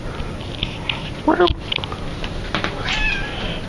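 An orange-and-white domestic cat gives a short, rising meow about one and a half seconds in, with a few light clicks around it and a fainter high cry near the end.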